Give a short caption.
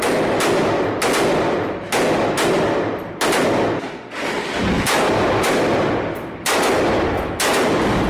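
Assault rifles fired from inside a room.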